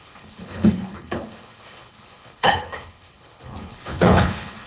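Dishes and utensils being handled at a kitchen counter while puppy food is prepared: a few separate knocks and clinks, the loudest near the end.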